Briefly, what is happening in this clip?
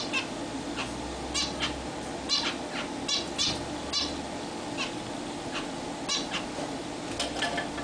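Zebra finches calling.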